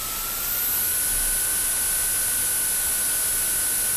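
Steady electrical hiss from an aircraft intercom audio feed, with a thin, faint whine that rises slightly in pitch within the first second and then holds steady.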